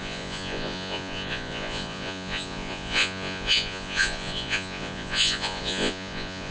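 Close-miked chewing: sharp wet mouth clicks and smacks, scattered irregularly, as a soft piece of food is bitten and chewed.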